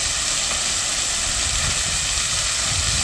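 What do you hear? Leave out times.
Water jets of a dry-deck fountain rising and falling back onto stone paving.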